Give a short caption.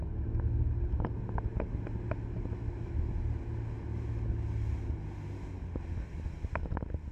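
Jet boat under way.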